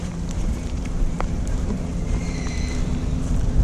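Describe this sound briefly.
Wind buffeting the microphone, a loud low rumble over a faint steady hum.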